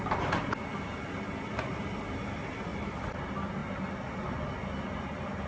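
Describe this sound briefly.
Steady low mechanical hum of kitchen equipment.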